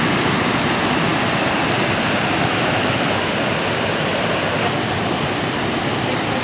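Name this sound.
rapids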